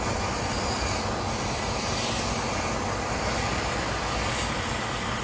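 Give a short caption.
Steady low rumble of idling vehicle engines, with a faint constant hum.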